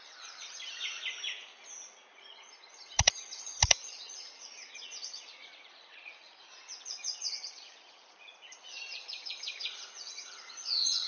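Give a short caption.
Birds chirping and trilling in quick, high-pitched phrases throughout.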